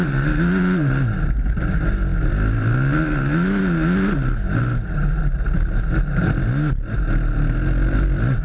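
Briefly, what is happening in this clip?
Dirt bike engine running under way.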